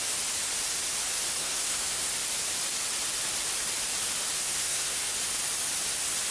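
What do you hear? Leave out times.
Compressed air blasting out of the drain valve of an International truck's primary air-brake tank as the tank is drained.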